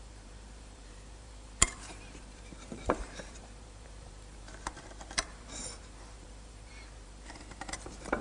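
A handful of light clicks and taps as a pencil and square are set against a wooden stile, with faint pencil strokes between them; otherwise quiet.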